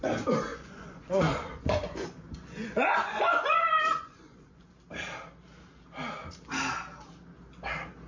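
A man's wordless pained cries and groans, loudest about two and a half seconds in, followed by quieter sharp breaths, as he suffers the burn of an extremely hot chili chip.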